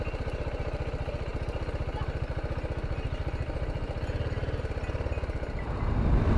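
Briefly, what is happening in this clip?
BMW G310GS single-cylinder motorcycle engine running while riding, a steady low drone.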